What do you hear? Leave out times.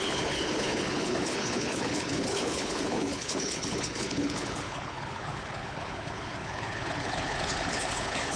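Di class diesel-electric locomotive running slowly along the track, its engine humming steadily.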